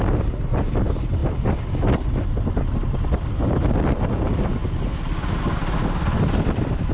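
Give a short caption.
Loud wind buffeting the microphone of a rider on a moving KTM motorcycle: a rough, fluttering rumble heaviest in the low end.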